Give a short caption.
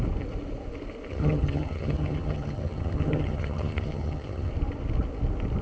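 Gusty wind buffeting the microphone, a rumbling noise that rises and falls irregularly.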